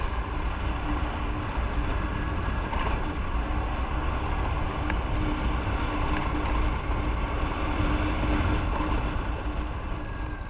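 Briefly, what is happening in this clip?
Motorcycle engine running while riding at low speed, with wind rumble on the microphone.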